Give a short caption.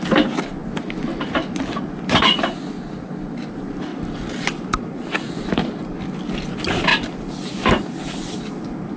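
Hand-stitching a boot welt: thread pulled through the leather welt and sole.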